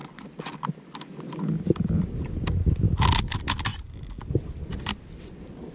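SKS rifle being loaded from a stripper clip: cartridges are thumbed down into its fixed magazine with metallic clicks and scraping. A quick cluster of sharp clicks comes about three seconds in, and more clicks come near the end.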